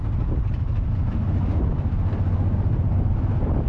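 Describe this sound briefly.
A tuk tuk's small engine running steadily as it drives, a low rumble.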